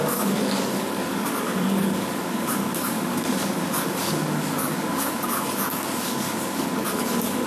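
Pencil drawing on paper: a run of short, quick scratching strokes, coming irregularly throughout.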